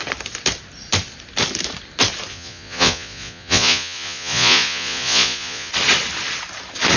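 A digging tool striking into dry, leafy forest soil in a series of sharp chops, about one every half second to second. Then the blows give way to scraping as soil and dry leaves are dragged aside.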